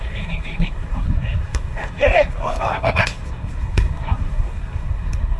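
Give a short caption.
Volleyball rally on grass: a series of sharp, irregularly spaced slaps of hands and arms striking the ball. Players' voices call out now and then over a steady low rumble.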